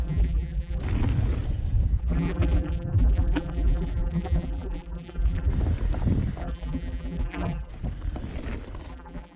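Wind buffeting the microphone and knobby tyres rolling over a dirt trail as a Transition Sentinel mountain bike is ridden downhill, with scattered clicks and rattles from the bike. The noise dies down near the end as the bike slows.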